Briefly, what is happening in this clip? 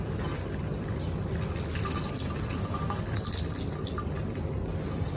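A thin stream of water running from a tap into a ceramic sink, a steady trickle with faint drips.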